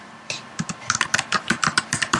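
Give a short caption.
Typing on a computer keyboard.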